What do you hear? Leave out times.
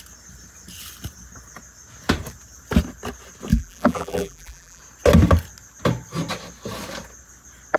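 A steady high trill of crickets.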